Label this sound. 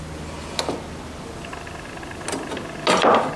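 brake caliper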